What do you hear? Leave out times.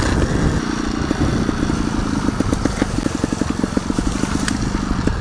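Two-stroke trial motorcycle engine running under throttle as the bike rides off.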